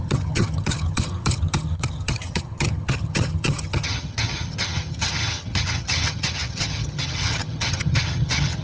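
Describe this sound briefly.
Thatching on a reed roof.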